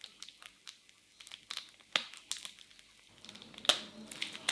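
Plastic piping bag crinkling as it is squeezed to pipe chocolate cream. It starts as scattered small crackles, then grows denser and louder toward the end.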